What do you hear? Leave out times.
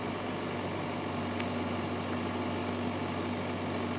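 Link-Belt excavator's diesel engine running steadily.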